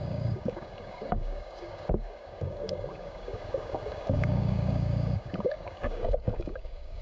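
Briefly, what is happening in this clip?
A scuba diver breathing through a regulator underwater.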